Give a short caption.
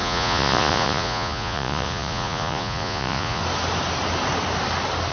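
Small waves washing onto a sandy shore.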